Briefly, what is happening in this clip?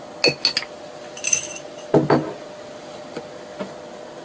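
Small hard embellishments, buttons among them, clinking and rattling against one another and a container as they are picked through.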